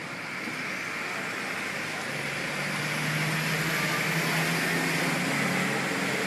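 Steady road traffic noise with car engines. It swells from about three seconds in as a vehicle passes, with a low engine hum.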